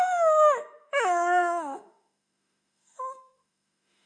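A small black-and-tan dog howling along to singing: two falling howls about a second each, the first over the tail of a woman's sung note, then a brief whimper about three seconds in.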